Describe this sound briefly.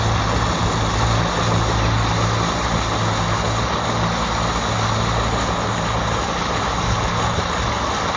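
Floating pond aerator fountain splashing steadily as its jet of water falls back onto the pond, with a steady low motor hum underneath.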